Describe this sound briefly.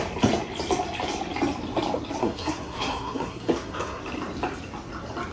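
Iced tea poured from a carton into a glass mug, a steady stream of liquid filling the glass.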